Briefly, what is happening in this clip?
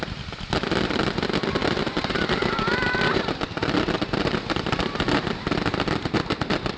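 Fireworks going off in rapid succession.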